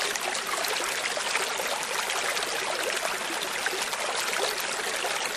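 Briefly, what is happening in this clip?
Running water, a steady bright rush with no swell, break or change.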